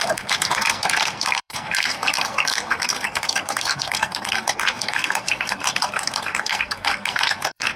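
Audience clapping: dense, continuous hand claps from the ringside spectators.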